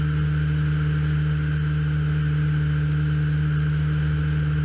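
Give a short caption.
Light aircraft's propeller engine running steadily in flight, a constant drone with several held pitches and no change in power.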